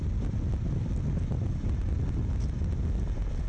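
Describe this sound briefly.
Loud, steady wind buffeting on the microphone together with the low rumble of a vehicle driving, recorded from the moving vehicle.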